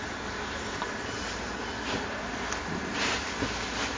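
Steady low rumble and hiss of room background noise, with a few faint clicks and a slight swell about three seconds in.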